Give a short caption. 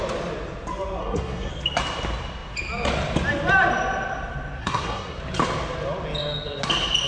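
Badminton rally in an echoing sports hall.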